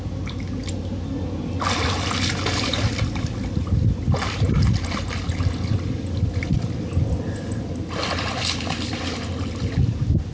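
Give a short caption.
Water splashing and sloshing as people wade and swim through a shallow, muddy river, coming in several irregular bursts after a quieter start.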